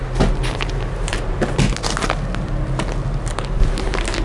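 Clear plastic packaging of packed ladies' suits crinkling and crackling as the packets are handled, a run of irregular crackles.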